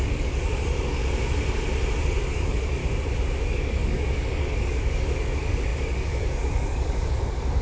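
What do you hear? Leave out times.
Steady, loud rumbling drone aboard a moving car ferry, from its engines and the sea rushing past the hull.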